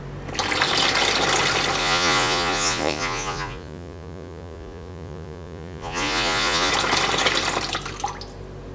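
Water gushing from a chrome wall-mounted bib tap into a plastic bowl, in two runs of about three and two seconds as the tap is opened and shut twice.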